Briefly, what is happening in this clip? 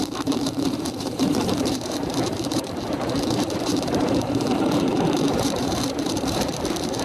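Steady riding noise from a vehicle descending a mountain road: a continuous low drone with rushing wind and road noise.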